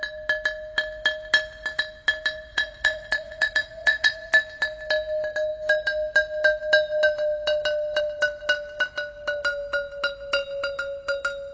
wasserorchester, tauch chime
H2Orchester des Mobilen Musik Museums - Instrument Tauch Chime - temporärer Standort - VW Autostadt
weitere Informationen unter